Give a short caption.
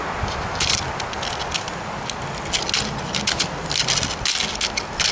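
Pinwheel clicking and rattling as a cat bats at it.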